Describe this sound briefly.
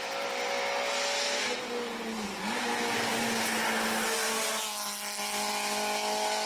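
Hill-climb race car's engine revving hard: its pitch climbs through each gear and falls back at every shift or lift as the car accelerates along a winding mountain road.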